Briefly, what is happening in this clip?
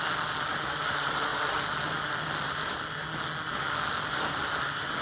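Electric motors and propellers of an FPV model aircraft, heard from its onboard camera.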